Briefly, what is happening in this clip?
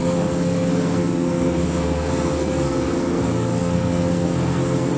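Mercury outboard motor of a Pro-Line 2610 center-console boat running steadily at cruising speed, with the rush of wind and water as the hull moves across the bay.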